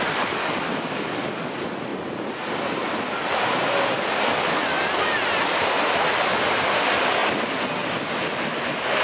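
Small surf breaking and washing up a sandy shore: a steady rush of waves, a little louder about a third of the way in.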